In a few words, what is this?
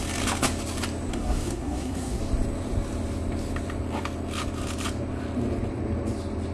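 handling noise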